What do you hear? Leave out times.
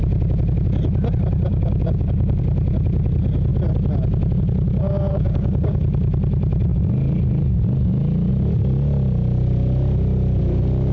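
Can-Am Outlander XMR 800 ATV engine running loud and steady while churning through water.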